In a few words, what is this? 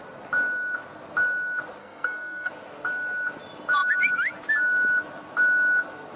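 backup alarm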